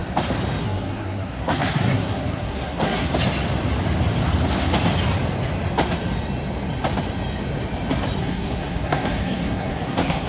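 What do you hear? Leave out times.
Double-stack intermodal well cars of a freight train rolling past on steel rails.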